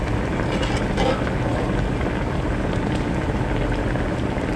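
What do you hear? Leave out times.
Beef bulgogi simmering and bubbling in its sauce in an aluminium pot.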